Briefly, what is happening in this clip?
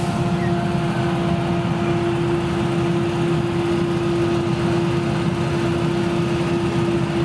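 Claas Jaguar 970 self-propelled forage harvester chopping sorghum under load.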